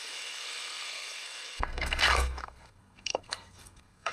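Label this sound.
angle grinder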